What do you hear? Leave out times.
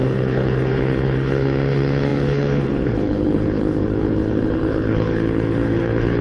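Motor scooter engine and exhaust heard from the rider's seat, running at road speed.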